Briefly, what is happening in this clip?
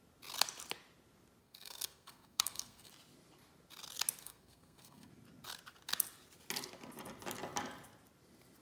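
Thin cardboard being handled and bent by hand: about fifteen short, irregular rustles and crinkles with quiet gaps between them.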